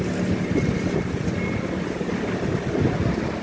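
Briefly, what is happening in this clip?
Street traffic: a steady low engine hum with a held drone.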